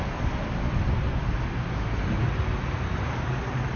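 Steady low rumble of a BMX rolling over stone-textured paving, its tyres running on the rough surface with air rushing past the camera.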